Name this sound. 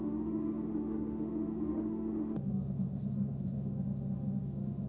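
drone music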